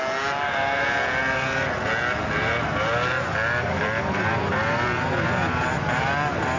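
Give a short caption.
Motor scooter engines revving up and dropping back again and again during stunt riding. Several engines overlap, their pitch rising and falling throughout.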